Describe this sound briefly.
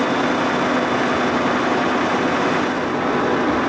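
Steady rush of water running through the reverse Archimedean screw turbine and over the weir.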